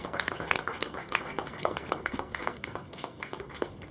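A small group of people applauding, hand claps in a dense irregular patter that thins out and stops near the end.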